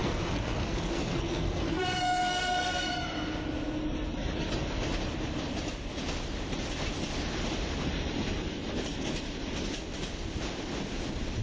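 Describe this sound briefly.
EP07 electric locomotive hauling a passenger train past at close range, its steady hum dropping in pitch as it goes by.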